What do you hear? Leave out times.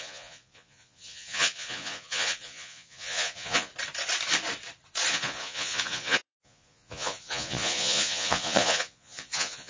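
Scissors cutting through a brown paper bag in a series of strokes with short pauses, with the crinkle of the stiff paper as it is handled.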